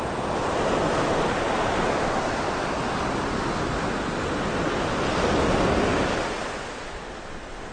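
Ocean surf breaking and washing up a sandy beach, with wind noise on the microphone. The wash swells twice, about one and five seconds in, and eases near the end.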